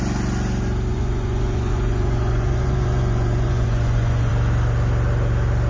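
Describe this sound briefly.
Briggs & Stratton PP20 20 kW natural-gas standby generator running steadily just after its first start, unloaded at low speed.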